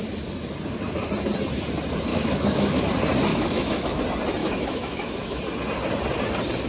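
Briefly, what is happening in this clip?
Freight cars (covered hoppers and boxcars) rolling past close by.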